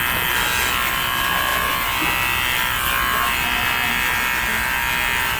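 Handheld electric hair clipper buzzing steadily as it is run over a closely shaved scalp.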